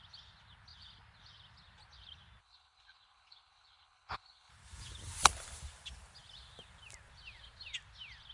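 Golf club striking the ball on a chip shot: one sharp click about five seconds in, just after a short rush of the swing through the grass.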